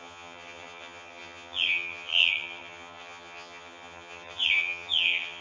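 American robin singing: two short phrases about three seconds apart, each a pair of clear notes that drop in pitch, with a short extra note near the end. Steady rain hiss beneath.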